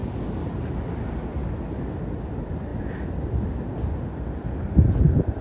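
Steady wash of ocean surf mixed with wind buffeting the microphone, the buffeting getting harder near the end.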